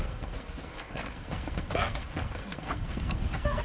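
Outdoor field sound of a football lineman drill: scattered short knocks and clicks of pads and cleats as two linemen engage, over a low rumble, with voices calling faintly in the background.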